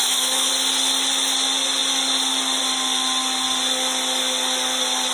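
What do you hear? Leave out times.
Electric mixer grinder's small jar grinding granulated sugar into powdered sugar. A few light clicks as the jar is fitted on.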